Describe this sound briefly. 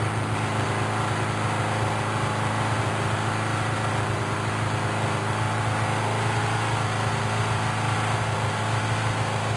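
Four-cylinder motorcycle engine idling steadily while its carburetors are being synchronized.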